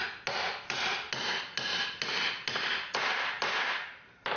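Mini sledge striking the steel yoke of a front axle shaft about twice a second, each blow ringing, driving a new U-joint bearing cap up through the yoke ear until its C-clip groove shows. Three quick blows come close together near the end.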